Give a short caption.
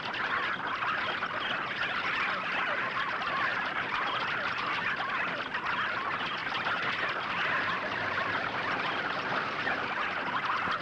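A swarm of bats streaming out of a cave, heard as a dense, steady, high-pitched mass of squeaking chatter.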